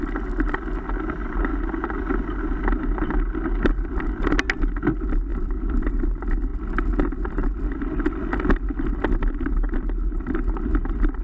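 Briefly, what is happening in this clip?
Steady wind and rolling rumble on the camera of a mountain bike riding fast along a dirt trail, with scattered small knocks and rattles from the bumps.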